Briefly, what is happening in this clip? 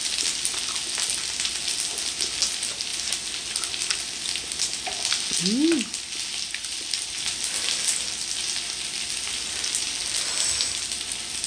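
Rice being stir-fried with leftover grilled beef intestines on a hot grill plate, sizzling steadily while a spatula and chopsticks scrape and click against the pan.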